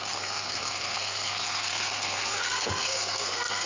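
Chicken and gravy simmering in a pan, a steady soft hiss, with a low steady hum underneath.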